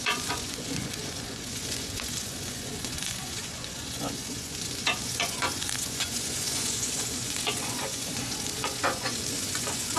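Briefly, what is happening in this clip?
Vegetables and chicken sizzling on a hot steel flat-top griddle, with a metal spatula scraping and clacking against the plate as it chops and turns sliced onions and vegetables. The sizzle is a steady hiss; the spatula strikes come irregularly, about a dozen sharp clacks.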